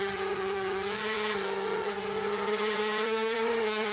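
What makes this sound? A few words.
quadcopter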